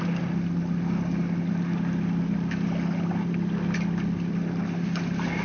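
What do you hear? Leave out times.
Water washing along the hull of a Sunwind 26 sailboat sailing slowly downwind, over a steady low hum, with a few faint ticks.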